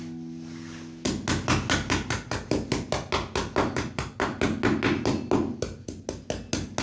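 A small hand trowel striking and scraping the sand in quick repeated strokes, about five a second, starting about a second in.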